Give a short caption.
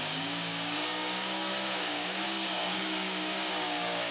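Multi-engine modified pulling tractor with supercharged engines running hard under load.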